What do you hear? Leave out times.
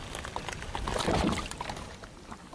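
Old Town kayak launched off a muddy bank into the water: knocks and scraping of the hull and gear.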